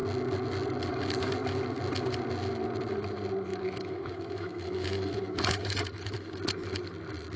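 Motorbike engine running with a steady hum, its pitch dropping a little as the rider slows, over constant rattling clicks. A louder jolt comes about five and a half seconds in, and the sound eases off after it.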